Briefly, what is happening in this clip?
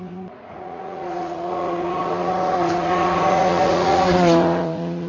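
A rally car's engine at high revs, climbing in pitch and loudness as it approaches.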